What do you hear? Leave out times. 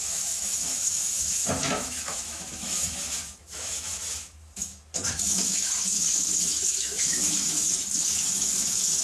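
Kitchen tap running into a stainless steel sink while pots are rinsed under it, with a few light knocks of metal.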